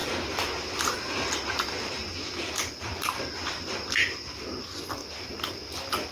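Two people biting and chewing crispy fried chicken drumsticks and toasted egg sandwiches: irregular small crunches and clicks, the sharpest crunch a little past three and a half seconds in.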